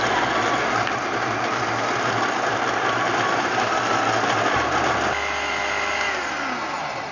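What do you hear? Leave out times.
WPM Welhome Pro ZD-10T electric conical burr coffee grinder grinding a dose of beans with a loud, steady whir.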